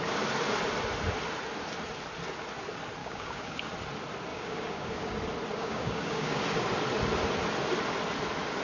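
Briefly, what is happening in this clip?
Sea waves washing onto a beach.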